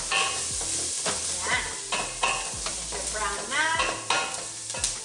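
Onions, garlic and green bell peppers sizzling as they sauté in olive oil and butter, stirred with a wooden spoon that scrapes the stainless steel pot in repeated strokes.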